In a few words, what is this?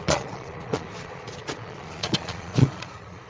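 horn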